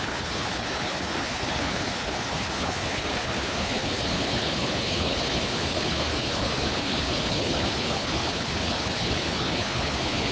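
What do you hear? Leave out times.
Rushing water of a small mountain stream cascading over rocks.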